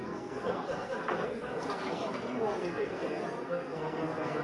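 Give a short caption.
Many people talking at once in a busy pub: a steady hubbub of overlapping voices.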